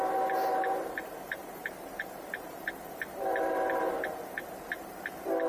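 Diesel freight locomotive's horn blowing the grade-crossing signal. One long blast ends about a second in, a short blast comes in the middle, and a long, louder blast begins near the end. Under it the crossing bell ticks steadily, about three times a second.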